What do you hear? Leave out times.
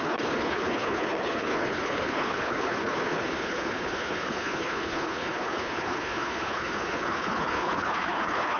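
Jet engine noise from an Airbus A380-861's four Engine Alliance GP7270 turbofans as it passes low on final approach.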